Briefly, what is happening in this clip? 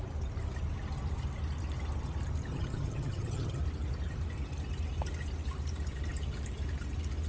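Water trickling and dripping steadily in a small lily-pad garden pond, over a steady low hum.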